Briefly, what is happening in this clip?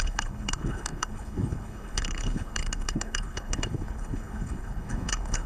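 A bicycle being ridden: sharp, irregular clicking and rattling over a steady low rumble of wind on the microphone.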